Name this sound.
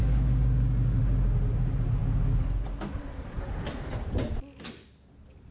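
engine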